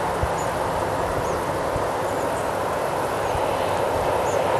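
Boeing 737-800's CFM56-7B jet engines running at low taxi power, heard across the airfield as a steady rushing hum. Faint high chirps come and go above it, with occasional low thumps.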